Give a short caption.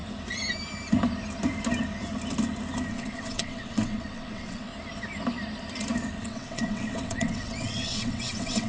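Falcon chicks giving many short, high squeaky begging calls while an adult feeds them in the nest box.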